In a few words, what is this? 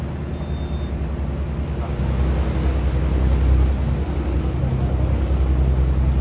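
boat engine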